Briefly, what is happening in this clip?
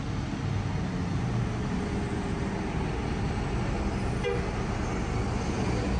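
Large tour bus diesel engine running at close range.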